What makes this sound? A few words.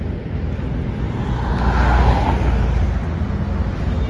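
traffic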